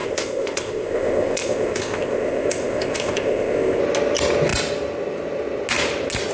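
Electric arc welding on steel bars: a brief strike of the arc right at the start, then a steady hum with scattered sharp clicks and crackles, busiest in the first half.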